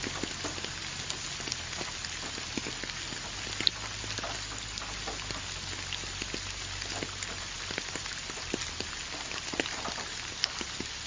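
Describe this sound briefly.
Steady rain falling, an even hiss with many scattered drips and patters hitting a wet surface.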